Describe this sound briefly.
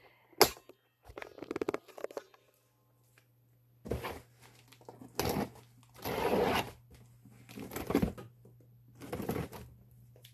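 A cardboard shipping box being opened by hand.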